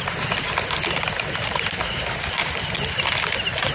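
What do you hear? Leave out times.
A steady high-pitched chorus of night insects over the even rush of the forest creek, broken by a few sharp clicks and rustles of handling.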